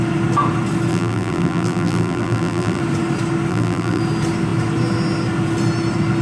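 Countertop air fryer oven running with pork chops inside, its fan giving a steady hum with one constant tone.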